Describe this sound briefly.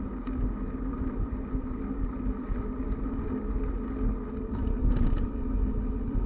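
Steady rumble of wind on the microphone and bicycle tyres rolling fast down an asphalt road, with a couple of short clicks.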